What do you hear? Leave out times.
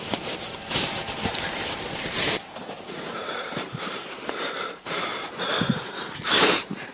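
A person breathing heavily and sniffing.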